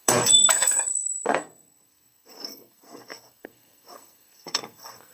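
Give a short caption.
Brass hammer striking a punch set in an aluminum mold half on an anvil.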